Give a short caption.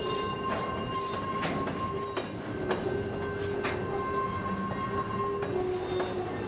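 Steel wheels of coal hopper cars squealing as they roll around a curve, a steady screech that shifts between a few pitches, with irregular clicks and knocks as the wheels cross rail joints.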